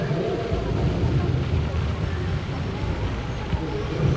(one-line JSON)
{"title": "Jana Pawła, Siemianowice Śląskie - kids party at the main square", "date": "2019-05-25 12:05:00", "description": "kids party with amplifier and bouncy castle at the main square, echoes\n(Sony PCM D50)", "latitude": "50.31", "longitude": "19.03", "altitude": "275", "timezone": "GMT+1"}